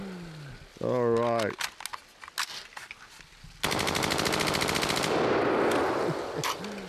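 M16A1 rifle firing one fully automatic burst of about a second and a half, a little past halfway, the shots fast and evenly spaced, with an echo trailing off afterwards.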